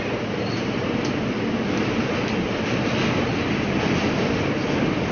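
R160A subway car running at speed, heard from inside the car: a steady rumble of steel wheels on rail, with a few faint clicks.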